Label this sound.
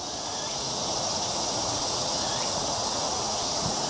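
insects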